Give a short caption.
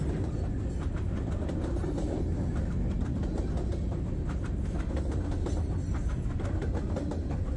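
Freight train's boxcars and covered hoppers rolling past close by.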